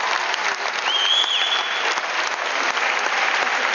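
Audience applauding steadily: dense, even hand clapping, with a short high tone rising and falling about a second in.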